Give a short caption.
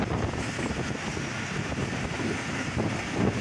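Moving passenger train heard from the coach's open window.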